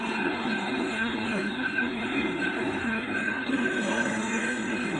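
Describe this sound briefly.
Freight train of covered hopper cars rolling past at a grade crossing: a loud, steady rumble of steel wheels on rail with high-pitched wheel squeal held throughout.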